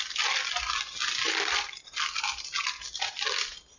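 Paper food wrapper crinkling and rustling as a taco is unwrapped by hand, in uneven rustles that are loudest about one and a half seconds in, with a short break around two seconds.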